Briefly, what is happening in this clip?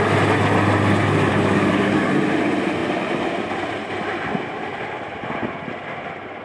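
Puma-family twin-turbine military helicopter taking off and passing low overhead: loud rotor and turbine noise with a high turbine whine.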